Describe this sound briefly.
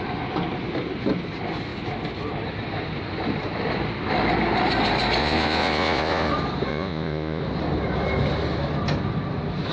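Municipal machinery engines running amid background voices.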